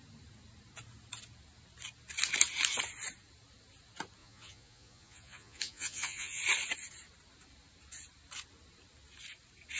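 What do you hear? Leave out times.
Small die-cut paper scrapbook cards handled and flipped through, rustling and flicking in short, irregular bursts.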